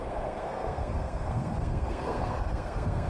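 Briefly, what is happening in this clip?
Wind gusting on the microphone with a low rumble, over small waves lapping on a stony shore.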